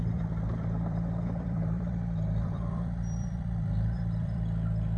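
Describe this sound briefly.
Heavy earthmoving machine's diesel engine running steadily under load.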